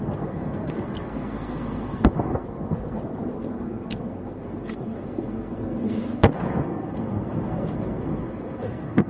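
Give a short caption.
Aerial firework shells bursting.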